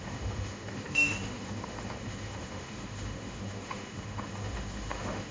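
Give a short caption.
Coconut brew boiling in a hammered aluminium saucepan over a gas burner: a steady bubbling with small pops and crackles.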